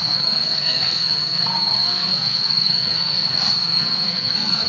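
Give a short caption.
A steady high-pitched drone of forest insects.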